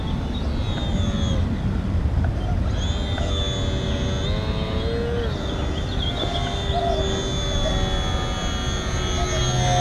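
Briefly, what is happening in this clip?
Small electric RC airplane (HobbyZone Sport Cub S) in flight: its motor and propeller give a steady high whine.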